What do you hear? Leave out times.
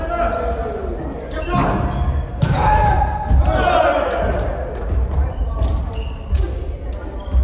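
Volleyball players calling out to each other in a large gymnasium, over the repeated thuds of a volleyball being struck by hands and arms and bouncing on the wooden floor.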